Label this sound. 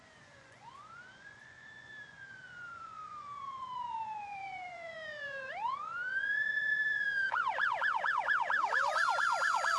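fire engine siren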